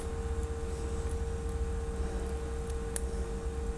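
Steady low hum with a faint steady tone over it, and two light clicks, about a quarter second in and near the end, from a plastic mobile-phone housing frame being handled and fitted.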